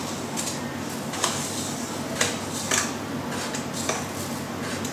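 Four or so faint light clicks and taps as sugar is shaken from a small container into a blender jar, over a low steady hum.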